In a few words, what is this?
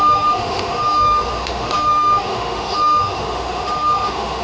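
reversing alarm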